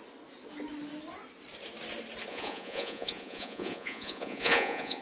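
Budgerigar chick peeping: short, high peeps, spaced out at first and then coming about three to four a second. A single sharp knock comes about four and a half seconds in.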